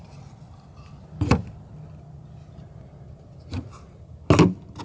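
Plastic water-filler cap on a camper van's side being unscrewed and pulled off its port: a few short sharp plastic clicks, one about one and a half seconds in and the loudest near the end.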